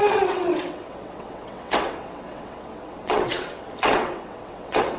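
A baby's high, squealing laugh trailing off in the first second, followed by about five sharp knocks spaced unevenly over the next few seconds, two of them close together.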